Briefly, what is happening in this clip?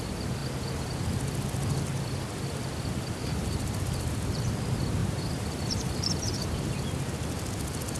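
An insect trilling steadily at a high pitch over a low, steady rumble.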